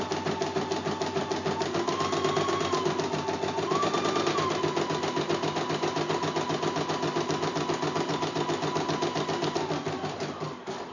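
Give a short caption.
CNY E900 computerised embroidery machine stitching a design: a rapid, even run of needle strokes, over a whine that steps up and down in pitch.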